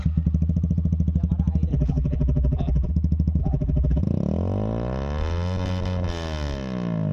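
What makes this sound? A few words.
motorcycle exhaust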